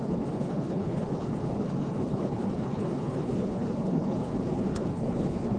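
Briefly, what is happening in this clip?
Car running, heard from inside the cabin: a steady low rumble that grows louder.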